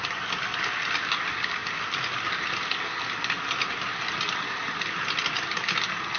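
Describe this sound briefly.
HO-scale model freight train of tank wagons behind a model electric locomotive, rolling along the track with a steady whirr and many small clicks of wheels over rail joints.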